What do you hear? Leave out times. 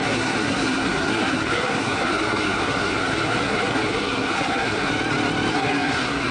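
Motorcycle engine heard from on board: it runs at a steady pitch.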